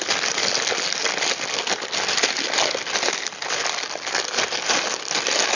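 Thin clear plastic bag crinkling and rustling continuously as hands work a plastic cup out of it.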